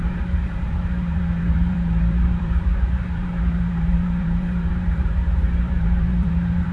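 A steady low hum with a faint background hiss, unchanging throughout, with no distinct events.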